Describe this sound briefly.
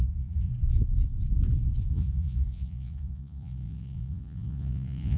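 A steady low rumble, with many short light clicks of small metal fasteners and hardware being handled beside a headlight guard.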